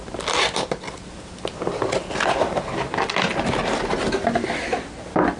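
Cardboard retail box being opened by hand: the lid sliding and lifting off, with cardboard rustling and scraping and a few sharp knocks, the loudest about five seconds in.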